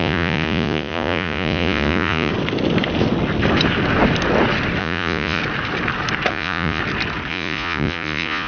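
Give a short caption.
Mountain bike riding over a dirt and gravel trail: tyres crunching and the bike rattling and knocking over bumps, under continuous wind rush on the microphone.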